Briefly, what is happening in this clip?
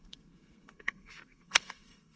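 Handling noise from a 10mm semi-automatic pistol between shots: a scatter of sharp metallic clicks and clacks.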